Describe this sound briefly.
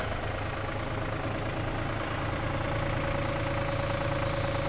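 1999 New Holland TN65S tractor's diesel engine running steadily.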